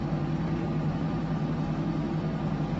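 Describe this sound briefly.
A steady low hum over a faint hiss, without change in pitch or level.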